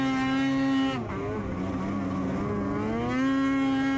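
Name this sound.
snowmobile engine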